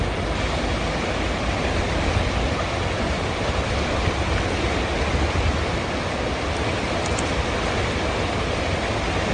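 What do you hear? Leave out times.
Steady rushing of a fast, rocky mountain river mixed with road traffic noise.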